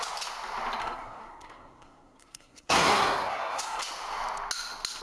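Shotgun fire on an indoor range: the echo of a shot dies away at the start, a few short clicks come, then a single loud shot about two and a half seconds in rings on in the hall, followed by more clicks from the gun being handled.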